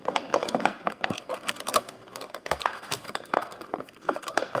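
Hands fiddling with plastic toy packaging and the string ties holding a small figure: a dense, irregular run of small clicks, taps and crinkles.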